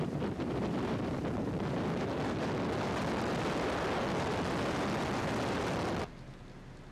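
Heavy rain pouring down in a loud, dense rush, with wind noise on the microphone. About six seconds in it drops suddenly to a much quieter, steady rain hiss.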